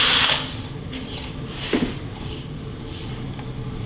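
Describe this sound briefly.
Cordless drill running in three bursts with a steady high whine, its pitch dropping as the last burst winds down.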